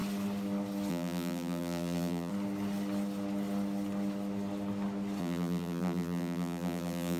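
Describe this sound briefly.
Electric arc furnace arcing on UHP graphite electrodes.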